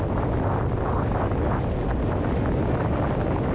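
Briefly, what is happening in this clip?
Steady, loud wind buffeting on the camera's microphone as a wing foiler moves across open water at about 11 mph, a constant low rumble.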